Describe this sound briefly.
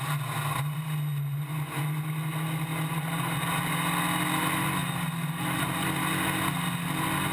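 Onboard sound of a Formula Basic single-seater racing car at race speed. The engine runs hard throughout, its pitch dropping and climbing again several times as the car shifts and brakes through the corners.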